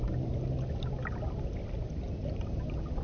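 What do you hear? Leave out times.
Steady low rumble of wind and sea around a small bangka fishing boat, with scattered faint knocks and clicks.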